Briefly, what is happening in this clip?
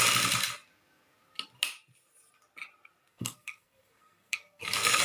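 Sewing machine running in three bursts of stitching.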